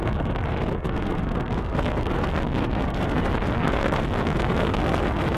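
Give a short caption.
Smart Roadster on the move, heard as loud, steady wind rush buffeting the microphone over the car's engine and road noise.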